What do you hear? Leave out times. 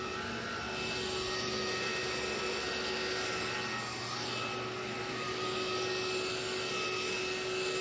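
Black & Decker 20-volt cordless stick vacuum running steadily with a high motor whine. Its brush head is pushed back and forth over carpet, and the sound swells and dips slightly with the strokes.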